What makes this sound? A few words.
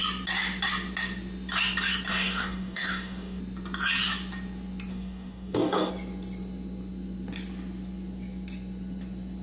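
mortar and pestle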